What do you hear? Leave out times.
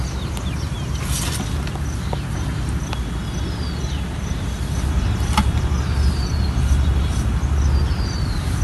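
Outdoor ambience.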